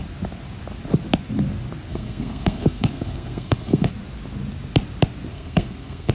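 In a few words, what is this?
stylus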